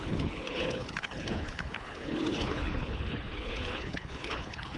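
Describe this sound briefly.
Wind buffeting a GoPro Hero7's microphone on a mountain bike rolling fast over dirt jumps, with tyre noise and many sharp rattles from the bike over the bumps.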